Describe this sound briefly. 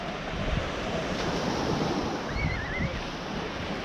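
Small ocean waves breaking on a sandy beach.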